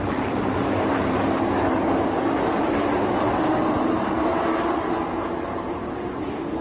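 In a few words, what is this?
race engines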